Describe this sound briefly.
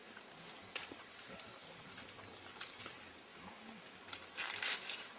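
Leaves rustling and stems crackling as mountain gorillas move and feed in dense vegetation.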